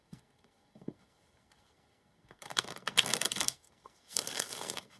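A tarot deck being shuffled by hand: two bouts of rapid card-on-card flutter, about a second each, the first about two and a half seconds in and the second just after, with a few soft card taps before them.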